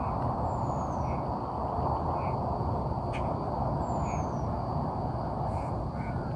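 Outdoor ambience with a steady low rushing background. Over it, birds call faintly: short calls about once a second, and a high falling whistle every three to four seconds.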